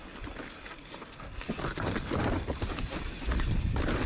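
Mountain bike rolling over a rocky dirt trail: tyres crunching on dirt and stones, with rattles and knocks from the bike that grow louder and more frequent about one and a half seconds in.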